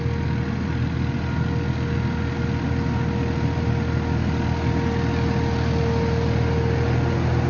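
Hattat orchard tractor's diesel engine running steadily as it drives out of an orchard row, with a steady whine over the engine note. It grows a little louder as the tractor comes near.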